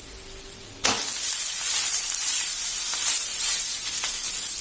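Prawn masala dosa sizzling on a hot dosa tawa; about a second in it is flipped with a spatula, with a sudden sound, and the sizzle turns louder as the masala side meets the hot pan.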